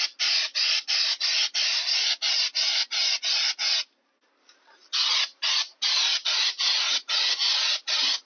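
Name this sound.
spray can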